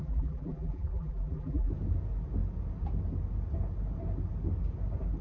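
Inside a moving electric passenger train carriage: a steady, loud, low rumble of the train running on the rails, with scattered light knocks and rattles.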